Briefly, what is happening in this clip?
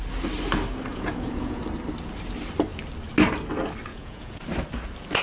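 Stainless cookware and a metal stove stand being lifted and set down on a table, giving several sharp metallic clinks and knocks.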